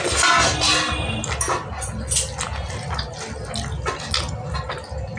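Close-up eating sounds: a wet mouth smack about half a second in as a handful of rice goes into the mouth, then soft chewing and scattered small clicks and squelches as fingers mix rice on a china plate.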